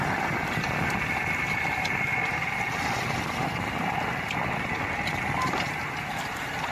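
Steady background noise aboard a small fishing boat at sea, with a faint steady whine and a few light knocks.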